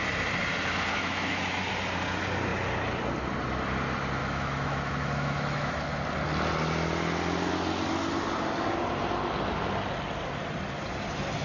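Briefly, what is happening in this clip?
Vintage trucks driving past one after another, their engines rising in pitch several times as they pull away and shift up through the gears.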